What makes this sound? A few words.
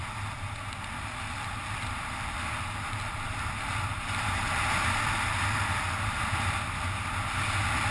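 wind noise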